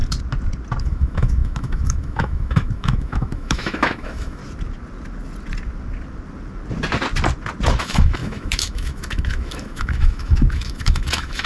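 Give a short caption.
Scattered small clicks and light rattles of hard plastic and metal parts being handled.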